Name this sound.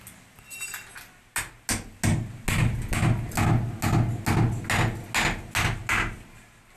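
hammer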